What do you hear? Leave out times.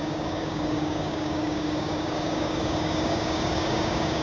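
Twin-engine FPV model airplane's motors and propellers droning steadily, heard from the onboard camera together with the rush of air.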